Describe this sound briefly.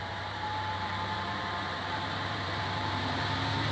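HŽPP series 2044 diesel locomotive approaching on the adjacent track and drawing alongside: a steady engine drone with a faint whine that edges up in pitch, growing louder throughout.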